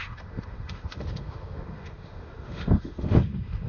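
Wind buffeting the microphone on an open boat, with scattered light clicks and two louder thumps about three seconds in.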